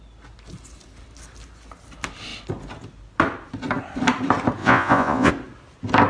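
Paper rustling as a pattern is smoothed over a steel sheet, then sharp metallic clacks as small welding magnets snap down onto the steel, first about three seconds in and then several more near the end.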